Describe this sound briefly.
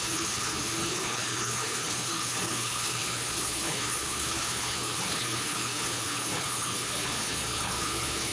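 Steady machine hum with a constant whine.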